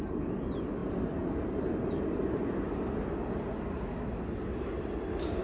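Distant Boeing 747-8 turbofan jet engines: a steady, deep rumble as the jumbo jet approaches low over the runway. A few faint high chirps sound above it.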